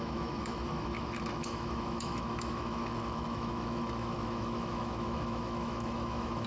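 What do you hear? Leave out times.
Scattered light metallic clicks and taps of bolts being handled and threaded by hand into a Honda Navi's left crankcase (CVT) cover.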